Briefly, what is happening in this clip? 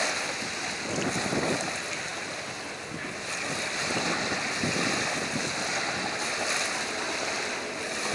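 Wind gusting over the microphone together with water washing at the shore, an even rush of noise that rises and falls unevenly.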